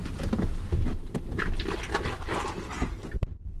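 Rustling and light clicks of someone moving about in a pickup truck's cab, over a low steady rumble. The sound cuts off suddenly near the end.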